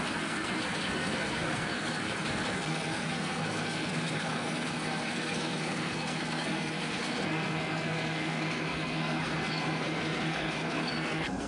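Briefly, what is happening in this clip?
Tractor engine running steadily while a Schuitemaker Siwa 720 forage wagon unloads chopped maize from its rear, its floor conveyor and discharge rollers churning the silage out.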